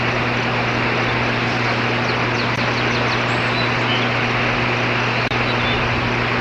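Steady outdoor background noise with a low electrical hum, picked up by a nest-cam microphone. About two and a half seconds in comes a brief, faint, rapid series of high bird chirps.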